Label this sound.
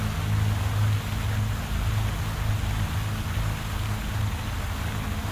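drone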